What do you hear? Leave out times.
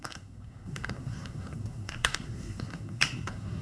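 Several sharp, separate plastic clicks and taps as a clear plastic template guide is moved across the cutting mat and snapped into place, with light handling of paper between them.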